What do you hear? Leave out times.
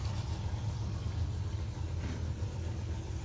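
An engine running steadily at a constant low speed, with a low, even drone that does not change.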